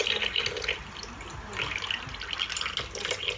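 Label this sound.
pouring liquid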